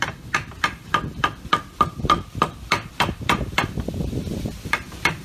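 A hammer striking a wooden block to knock a sliding glass door's bottom slide rail loose. The blows are gentle and quick, about three a second, and each has a short ringing note. They stop for about a second near three and a half seconds in, then start again.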